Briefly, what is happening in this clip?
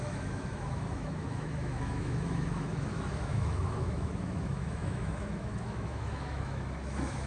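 Low, steady rumble of passing road traffic.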